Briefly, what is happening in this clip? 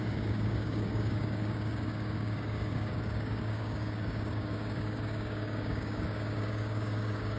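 Allis-Chalmers farm tractor engine working steadily under load as it drags a weight sled down a pulling track, holding one even pitch with no revving.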